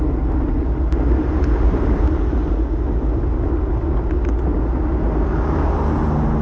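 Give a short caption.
Steady wind noise buffeting the microphone of a camera mounted on a moving road bike, with the deep rumble loudest.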